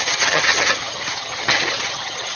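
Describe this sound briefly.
Dirt shaken through a wire-mesh sifter onto a buried foothold trap.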